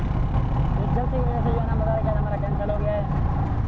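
Auto-rickshaw engine running steadily as it drives through traffic, heard from inside the rickshaw as a loud, low drone, with a voice talking over it.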